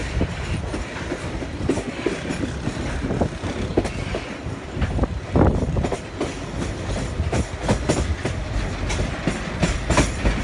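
Passenger train running along the track, heard right beside the carriage: a steady low rumble with irregular clicks and knocks from the wheels on the rails.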